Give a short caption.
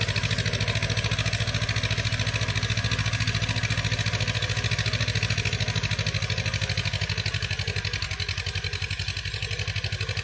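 Farm tractor engine running steadily under load as the tractor puddles a flooded rice paddy.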